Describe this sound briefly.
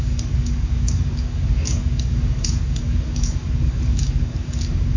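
Long fingernails scratching through short hair on the scalp: a string of irregular crisp scratches and ticks, over a steady low hum.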